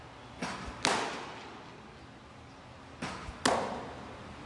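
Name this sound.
catcher's mitt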